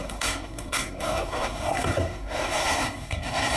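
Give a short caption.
Kraft cardboard mailer box being closed by hand over a candle wrapped in honeycomb packing paper: flaps folded and tucked in with paper rustling, scraping and sharp clicks.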